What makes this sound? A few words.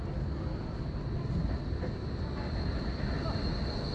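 rail vehicle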